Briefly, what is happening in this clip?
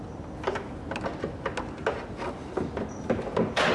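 Handling noises of a hose being routed and pushed onto a tube fitting: a string of irregular clicks and knocks.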